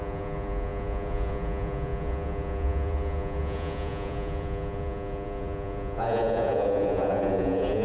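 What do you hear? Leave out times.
A steady hum of several held tones, unchanging throughout, with a low rumble underneath.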